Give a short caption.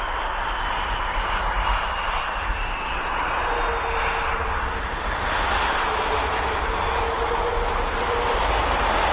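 Air France Airbus A330-200's twin GE CF6-80E1 turbofans running as the airliner lands.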